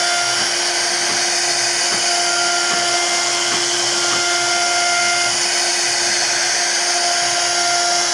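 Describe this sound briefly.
HSD spindle of a CNC wood router running at high speed while its carving bit cuts a floral relief into solid wood. It gives a steady pitched whine with a constant hiss.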